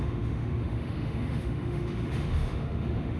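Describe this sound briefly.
Tokyo Metro Namboku Line subway train pulling out of a station, heard from inside the carriage: a steady low rumble of running noise as it gathers speed.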